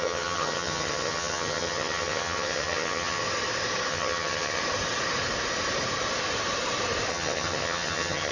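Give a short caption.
Small Saito model steam engines driving radio-controlled model boats, running steadily.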